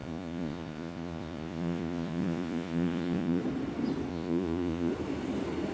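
Electric BLS GoldenPass train running along the track: a steady rumble that grows louder about two seconds in.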